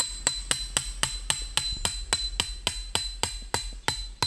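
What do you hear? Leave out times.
A metal tent peg being hammered into the ground.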